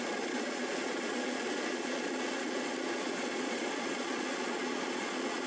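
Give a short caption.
A lathe's motor-driven cutting setup running steadily while a slow finishing pass cuts across a wooden disc. The pitch and level stay unchanged throughout.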